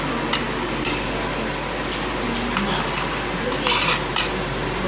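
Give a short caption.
Scattered light clinks and taps against an aluminium sheet pan as strips of dough are set down on it, about seven sharp ticks.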